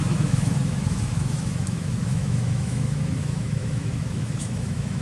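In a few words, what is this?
motor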